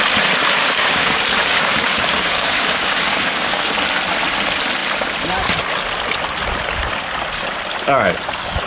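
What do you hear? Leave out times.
A whole turkey being lowered on a hook into the hot oil of a propane turkey fryer.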